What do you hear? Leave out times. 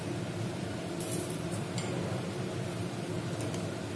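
Salt being sprinkled onto raw crab pieces in a steel bowl: a few short, hissy bursts over a steady low background hum.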